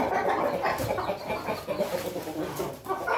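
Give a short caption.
Young pelung, bangkok and ketawa crossbred chickens clucking.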